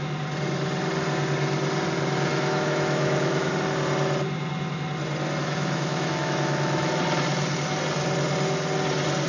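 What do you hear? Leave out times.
Wood lathe motor running with a steady hum while a skew chisel makes light finishing cuts along the spinning wooden goblet stem, heard as a hiss of the cut.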